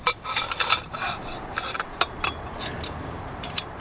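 Steel trimmer-rack tubing scraping, rubbing and clicking as a square adapter bar is slid into its bracket, with a brief metallic ring in the first second.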